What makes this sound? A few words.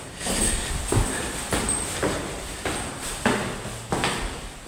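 footsteps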